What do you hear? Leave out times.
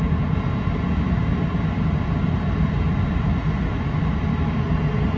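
Cessna Citation XLS twin turbofan jet engines heard inside the cabin at taxi power: a steady low rumble with several high steady whining tones.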